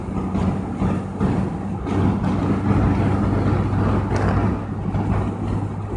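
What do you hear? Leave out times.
Car engine and tyre noise heard from inside the cabin while driving, a steady low hum over road rumble that holds level throughout.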